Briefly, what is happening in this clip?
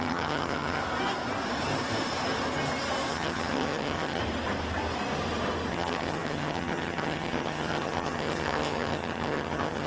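Amtrak passenger train passing close by.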